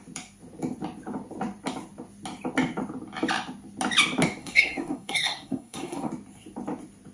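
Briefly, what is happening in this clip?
Hand-tool work on a Gotway MS3 electric unicycle's plastic casing: screws are backed out and handled with a screwdriver, giving irregular small clicks, scrapes and taps, some louder than others.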